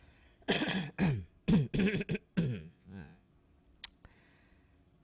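A man's short wordless vocal sounds close to a microphone: five or six quick bursts that slide down in pitch over about two and a half seconds, followed by a single sharp click.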